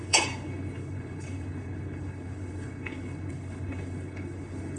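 Hands kneading and pressing soft dough in dry flour on a steel plate: faint handling sounds with a sharp tap about a third of a second in and a few light ticks after, over a steady low hum.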